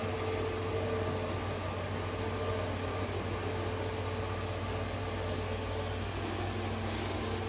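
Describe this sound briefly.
Hitachi hydraulic excavator's diesel engine running steadily as it digs and loads sand into a dump truck, a constant low hum under a higher steady drone that comes and goes, with some scattered clatter.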